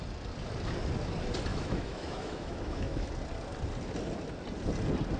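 Steady rumble of a bicycle rolling over brick paving, with wind on the microphone and city street noise around it.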